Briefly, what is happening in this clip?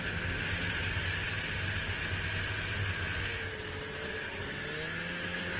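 Ski-Doo snowmobile's 583 two-stroke twin engine, fitted with aftermarket pipes, running under way.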